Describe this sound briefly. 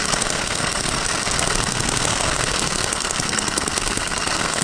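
Hoglet model V-twin petrol engine running with rapid, even firing.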